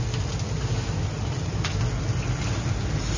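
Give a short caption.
Commercial gas grill running, with meat skewers sizzling over the flames and a steady low hum underneath.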